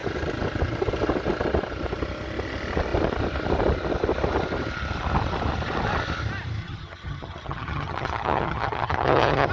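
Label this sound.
motorcycle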